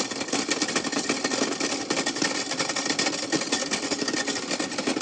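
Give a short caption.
Toy Tide washing machine running in its cardboard box: its small electric motor whirs under a fast, dense, steady rattle, the pitch wavering slightly.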